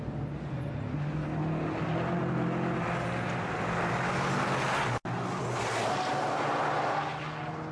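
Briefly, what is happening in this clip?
Toyota GR Yaris rally car's three-cylinder engine driven hard through a cone section.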